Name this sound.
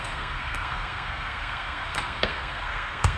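keyboard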